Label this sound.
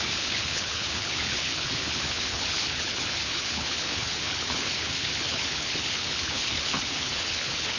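rain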